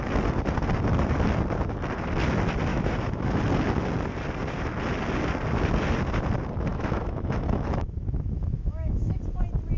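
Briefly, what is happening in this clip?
Strong storm wind blowing hard across the microphone, loud and steady with swells of gusts, over the rush of waves breaking along a sailboat's hull.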